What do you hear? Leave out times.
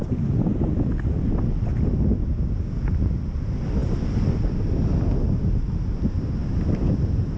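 Wind buffeting the microphone over the steady wash of ocean surf breaking on the shore.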